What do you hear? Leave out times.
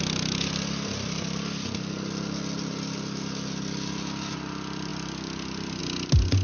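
Small gasoline engine of a Classen TR-20 power rake (dethatcher) running steadily while its reel of tines rakes thatch out of the lawn, the hiss of the reel swelling and fading as it is pushed along.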